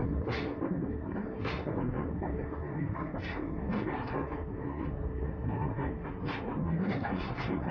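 Noto Railway NT300 diesel railcar running along the line, heard from inside the passenger cabin. There is a steady rumble of engine and wheels, with sharp clicks of the wheels over the rails, several in quick succession near the end.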